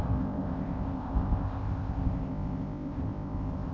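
A steady low mechanical hum, like a motor running, its pitch creeping up slightly and breaking off briefly about one and a half seconds in before carrying on.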